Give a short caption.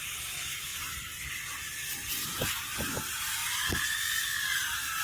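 Steady outdoor background buzz that wavers slowly in pitch.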